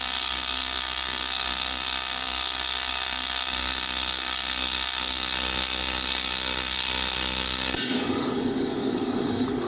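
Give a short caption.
AC TIG welding arc on aluminum plate.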